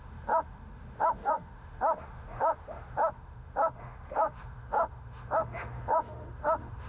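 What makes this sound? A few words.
dog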